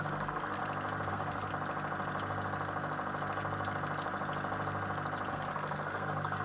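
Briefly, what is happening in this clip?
Steady hum of a small motor, such as a pump or fan, with many steady tones and a slow, regular wavering in its low end.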